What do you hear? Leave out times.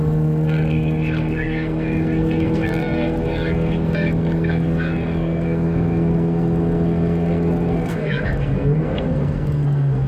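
Toyota Vios race car's four-cylinder engine heard from inside the cabin, pulling hard with its pitch climbing slowly.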